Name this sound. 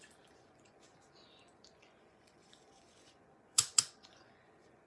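water tap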